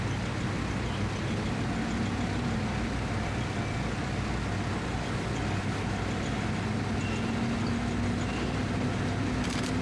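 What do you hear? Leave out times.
Steady road-traffic noise.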